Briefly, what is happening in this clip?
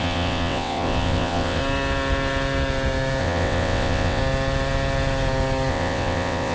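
Stihl 070 two-stroke chainsaw freehand-milling a log lengthwise under load.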